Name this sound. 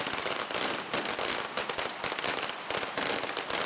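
firecracker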